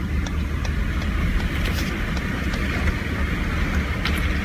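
Car running, heard from inside the cabin: a steady low engine and road rumble, with faint scattered ticks.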